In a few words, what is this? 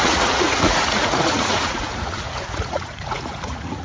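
water splashing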